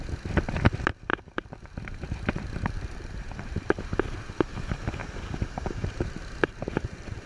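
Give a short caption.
Conventional surf-fishing reel being cranked, giving a rapid, irregular run of mechanical clicks and knocks over low wind rumble on the microphone.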